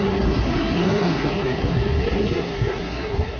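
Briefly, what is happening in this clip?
JR West 225/223-series electric commuter train pulling out of the station: the traction motors whine and rise slowly in pitch as it gathers speed, while the wheels rumble and squeal on the rails as the cars go by.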